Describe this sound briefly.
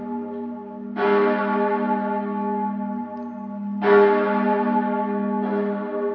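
The largest bell of a five-bell peal, a 1957 Bochumer Verein cast-steel bell tuned to A-flat (Asº) in the V7e profile, swinging and ringing alone.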